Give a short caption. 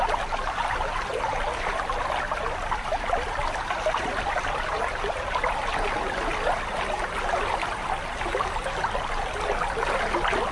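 Small brook trickling and babbling over stones and a low stacked-stone waterfall, a steady splashing.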